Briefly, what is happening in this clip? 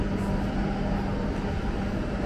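Leo Express Stadler FLIRT electric multiple unit pulling into the station and running past along the platform: a steady rumble of wheels on rail with a faint steady hum.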